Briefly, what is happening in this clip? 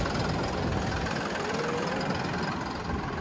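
John Deere 5405 CRDI tractor's diesel engine running, a steady low rumble.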